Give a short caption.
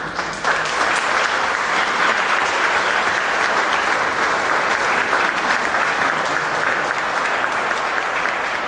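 Audience applauding.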